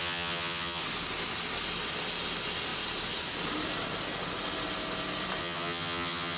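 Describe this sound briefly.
Shelled corn pouring from a grain truck's hopper door into a grain auger's hopper, a steady dense hiss, with the auger's machinery running underneath.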